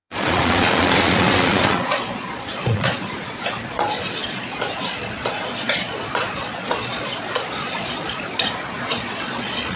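A metal spoon stirring a milk mixture in a stainless steel mixing bowl, clinking and scraping against the bowl at irregular intervals. It opens with about two seconds of louder, even rushing noise.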